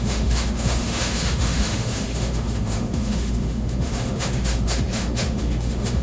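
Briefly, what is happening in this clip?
Continuous, irregular scraping and rubbing noise over a steady low hum.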